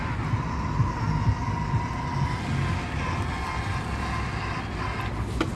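Ambrogio L60 robot lawn mower running on grass, its electric motors giving a steady whine as it drives and turns.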